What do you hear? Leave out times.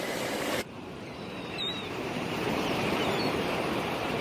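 Gulls calling a few times, short runs of high, sliding cries, over small waves washing steadily onto a sandy shore.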